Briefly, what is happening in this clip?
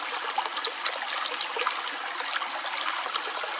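Small stream trickling over rocks: a steady rush of running water with many small splashes and drips.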